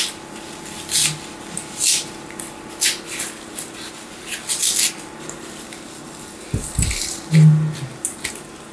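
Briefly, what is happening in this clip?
Dry green floral foam being snapped and crumbled apart by hand along its pre-cut grid lines: a series of short, crisp crunches with quieter crumbling between.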